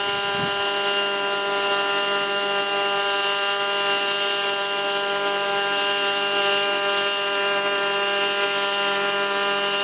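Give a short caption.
Multirotor drone hovering, its propellers and motors giving a steady buzzing whine with several held pitches.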